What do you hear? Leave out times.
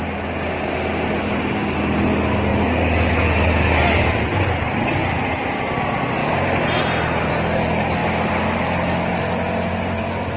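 Road traffic going past.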